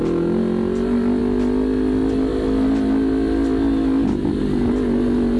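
Sport motorcycle fitted with an SC Project aftermarket exhaust canister, riding at a low, steady throttle with a loud, even exhaust note that briefly eases off about four seconds in.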